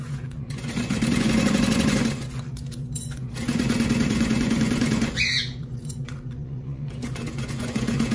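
Juki industrial sewing machine stitching a seam in short runs, starting and stopping about four times, with a steady low hum underneath and a brief high chirp about halfway through.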